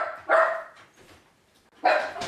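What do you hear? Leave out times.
Miniature pinscher barking while left alone in the house: a dozen or so short, sharp barks and high yips in bunches.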